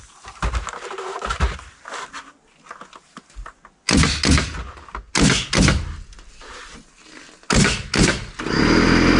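Pneumatic nail gun firing six nails in three quick pairs, each a sharp bang, into roof rafters. About a second before the end, an air compressor starts running with a steady hum and a thin high whine.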